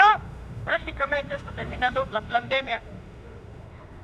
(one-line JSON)
{"title": "por calle 65 y, C., Centro, Mérida, Yuc., Mexique - Merida - le prédicateur", "date": "2021-10-24 11:00:00", "description": "Merida - Mexique\nLe prédicateur", "latitude": "20.96", "longitude": "-89.62", "altitude": "13", "timezone": "America/Merida"}